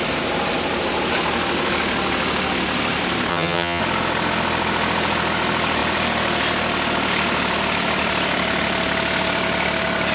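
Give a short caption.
Tractor engine running steadily as it pulls a passenger trailer along the road.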